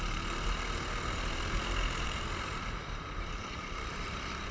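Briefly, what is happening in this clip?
Racing kart engine running at speed, heard on board with wind rushing over the microphone, its pitch rising and falling through the corners.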